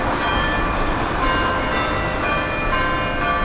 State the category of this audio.
Soundscapes > Urban